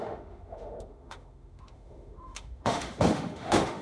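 Shotgun fire at a clay-target range: the ringing tail of a shot at the start, a few faint clicks, then several loud shots close together from about two and a half seconds in.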